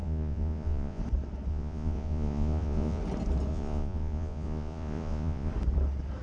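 Wind buffeting the microphone of a camera on a racing bicycle at speed, a heavy, uneven rumble with road and tyre noise underneath.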